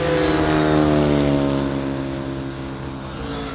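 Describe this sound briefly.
Custom BMW R nineT race bike's boxer twin, with a freer-flowing exhaust, running hard past on track.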